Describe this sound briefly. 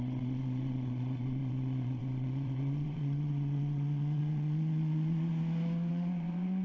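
BMW S1000RR inline-four sport-bike engine heard from on board under hard acceleration.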